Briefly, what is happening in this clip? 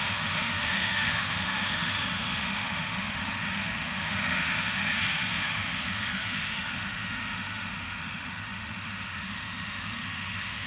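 Claas Jaguar 970 forage harvester at work chopping maize, its MAN V8 engine running under load as a steady heavy drone. The sound eases off slowly over the span.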